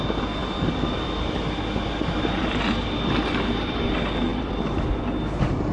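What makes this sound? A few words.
machinery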